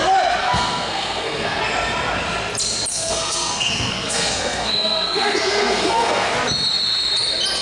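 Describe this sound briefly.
Basketball game sounds in a gym: a basketball bouncing on the hardwood court under steady, indistinct shouting and chatter from players and spectators, with echo from the large hall.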